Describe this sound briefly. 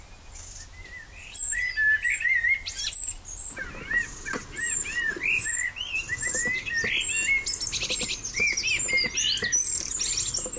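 Songbirds singing.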